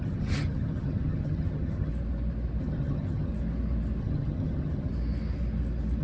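Motorized rotating display turntable running with a steady low hum. A brief soft hiss comes just under half a second in.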